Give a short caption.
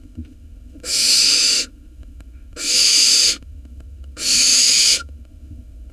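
Barn owl nestlings giving their rasping, hissing food-begging calls.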